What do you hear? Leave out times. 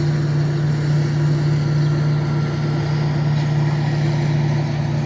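Outboard motors of small fishing boats running, a steady hum.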